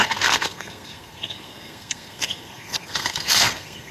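A folding mesh fish trap landing in shallow pond water with a short splash about three and a half seconds in. Faint bird chirps come before it.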